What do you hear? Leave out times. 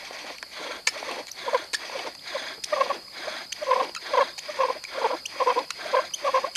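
Wooden bow drill being worked: the spindle squeaks and grinds in the fireboard with each stroke of the bow.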